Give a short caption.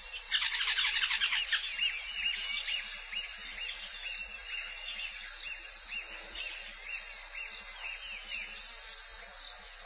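African bush ambience.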